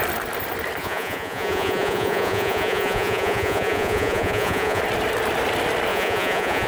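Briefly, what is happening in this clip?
Recumbent trikes rolling fast on a gravel trail: tyre crunch and wind rushing over the microphone.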